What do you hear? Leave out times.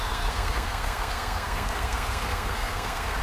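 Steady outdoor buzz of insects among garden plants, with a low rumble of wind on the microphone and a couple of brief knocks from handling the phone.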